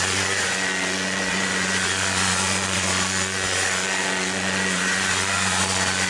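Small 49cc Aeon mini ATV engine running at a steady pitch under throttle while the quad circles on grass.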